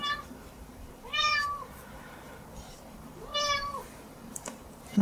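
A house cat meowing faintly three times, each meow a short call that rises and falls in pitch, spaced about a second and two seconds apart.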